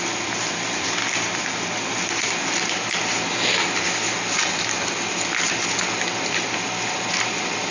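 Paper banknotes handled and spread out on a table: scattered short rustles and taps, with a longer rustle a little before the middle, over a steady background hiss.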